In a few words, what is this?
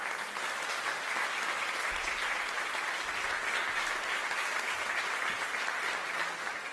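applause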